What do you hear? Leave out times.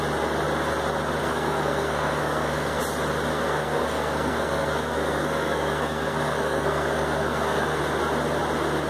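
Stationary Talgo passenger train's engine idling: a steady, unchanging low hum with an even rushing noise layered over it.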